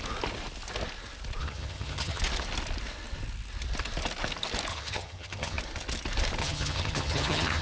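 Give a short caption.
Mountain bike descending a rough dirt trail at speed. Wind rumbles heavily on the action camera's microphone, while tyres run over dirt and roots and the bike rattles with frequent sharp knocks over bumps.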